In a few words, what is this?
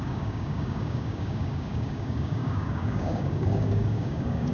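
bus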